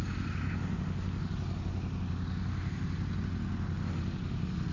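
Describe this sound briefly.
Yamaha MT-07 parallel-twin with a Black Widow aftermarket exhaust, ridden on the road and heard from on board.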